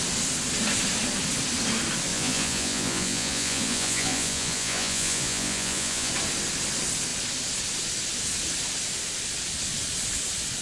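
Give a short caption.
Steam locomotive working slowly with a train of freight wagons.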